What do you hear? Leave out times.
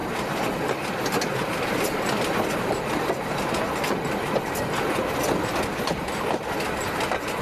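Steel wheels of a narrow-gauge railway wagon rolling along the track, heard close from under the wagon: a steady rumble of wheel on rail with frequent irregular clicks and knocks from the wheels, rail and running gear.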